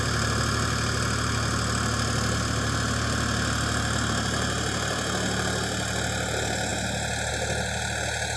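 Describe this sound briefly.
Sonalika DI-47 RX tractor's diesel engine running steadily under load while driving a rotary tiller through dry soil.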